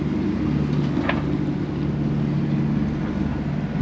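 Steady low drone on board a sailing catamaran under way, with wind and water noise over it.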